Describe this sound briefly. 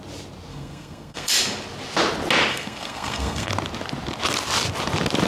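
A chiropractic adjustment.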